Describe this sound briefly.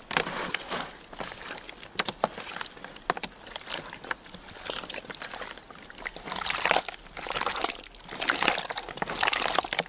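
Bare hands kneading raw meat in an oily marinade in a plastic basin.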